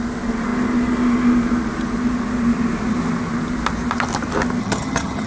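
A large plastic dragon figure being handled: a few light clicks and taps about three and a half seconds in, over a low steady hum.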